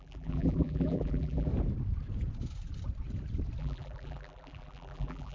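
Wind buffeting the camera microphone: a low rumble that swells about half a second in and eases after about four seconds.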